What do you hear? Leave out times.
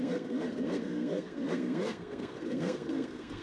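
Off-road motorcycle engine riding an enduro trail, its revs rising and falling constantly with the throttle.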